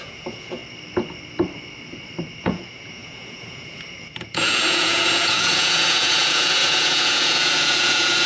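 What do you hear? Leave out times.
Ryobi cordless drill boring a hole through a PVC pipe cap.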